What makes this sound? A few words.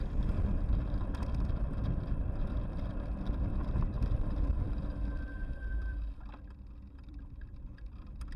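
road noise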